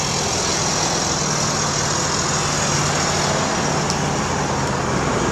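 A steady engine idling hum under a constant, even noise.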